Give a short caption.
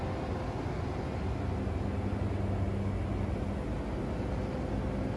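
NJ Transit ALP-45DP dual-mode locomotive running on its diesel engines close by: a steady low engine drone with a few humming tones over fan and machinery noise.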